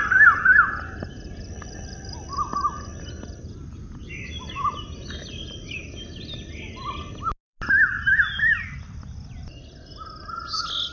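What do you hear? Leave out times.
Small birds chirping in short, repeated calls, several at once.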